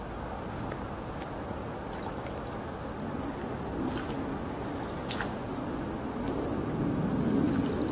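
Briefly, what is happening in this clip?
Mute swans feeding in shallow lake water.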